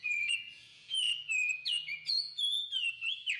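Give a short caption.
Oriental magpie-robin (kacer) singing.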